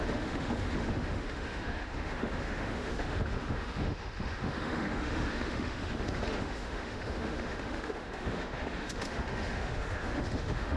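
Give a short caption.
Wind rushing over the microphone and tyres rolling over a dirt trail as an enduro mountain bike is ridden, with rattles from the bike and a few sharp clicks.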